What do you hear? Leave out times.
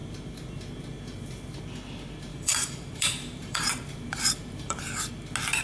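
Metal spoon clinking against a ceramic bowl while mixing soft half-boiled eggs.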